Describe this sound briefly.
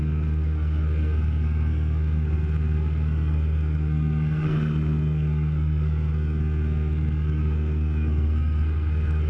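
Twin Comanche's two four-cylinder Lycoming piston engines and propellers running steadily in flight, heard inside the cockpit as a loud, even drone.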